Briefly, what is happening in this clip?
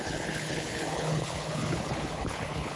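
Wind buffeting the microphone on an open pontoon boat.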